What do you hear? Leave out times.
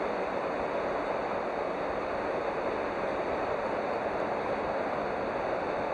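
Steady hum and hiss of an underground railway platform with a TGV EuroDuplex standing at it, with faint steady high whines over the noise.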